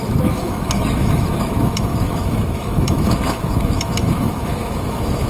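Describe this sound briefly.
Wind buffeting and road rumble on a bike-mounted GoPro Hero 2 while riding, with a few faint rattling clicks.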